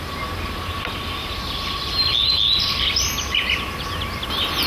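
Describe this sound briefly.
Songbird singing in woodland, two short bursts of quick high chirps. There is a single sharp click a little before the first burst, over a faint steady outdoor hiss.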